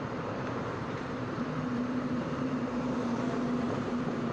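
Motorcycle engines and traffic noise with wind on the microphone as the bike rides in slow traffic; a steady engine hum comes up about one and a half seconds in and holds for about three seconds.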